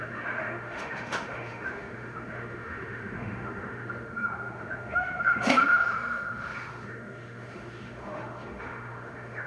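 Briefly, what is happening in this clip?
Echoing ice-rink session: distant voices calling out, with scattered sharp clacks of hockey sticks and pucks.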